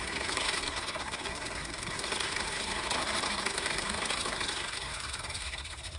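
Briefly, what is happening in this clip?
Hobbies fret saw converted to motor drive, running continuously with its blade going up and down.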